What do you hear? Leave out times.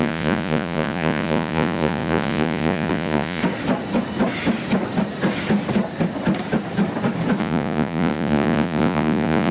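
LMS Stanier Class 8F two-cylinder steam locomotive pulling away with a train, its exhaust beats coming quicker as it gathers speed.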